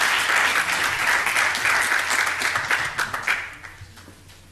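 Audience applauding, dense clapping that thins out and dies away about three and a half to four seconds in.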